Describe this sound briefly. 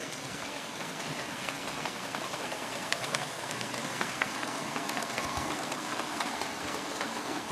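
OO gauge model trains running on layout track.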